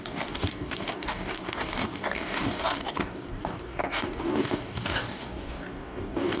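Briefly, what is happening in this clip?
Plastic wrapping of a trading card box and its packs crinkling and tearing in irregular crackles.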